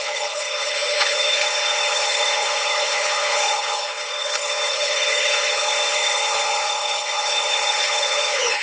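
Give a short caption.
Bandsaw started and running steadily with a whine and hiss while it cuts a firewood log.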